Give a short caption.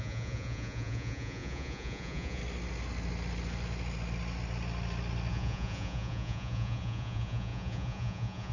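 An engine running steadily with a low, even hum, shifting slightly in pitch a couple of times.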